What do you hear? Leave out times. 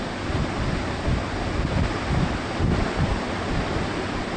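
Steady background noise: an even hiss with an uneven low rumble underneath, with no clear events in it.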